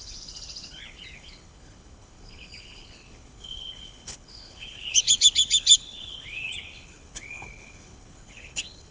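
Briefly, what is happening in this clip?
Birds calling.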